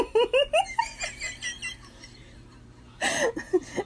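A person laughing in a quick run of short giggles for about a second, then a pause, with more laughter near the end.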